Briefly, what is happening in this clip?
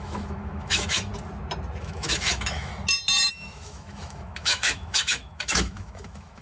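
A steel coil spring being worked out of a car's rear suspension by hand. Irregular metal scraping and rubbing.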